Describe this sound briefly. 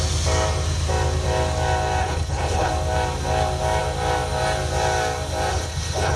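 Diesel freight locomotive horn played as a horn show.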